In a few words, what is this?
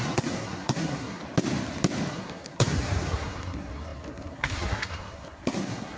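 fireworks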